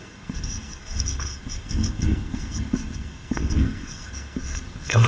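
Marker pen writing figures by hand: a run of faint, short scratching strokes, one after another. A man's voice starts speaking near the end.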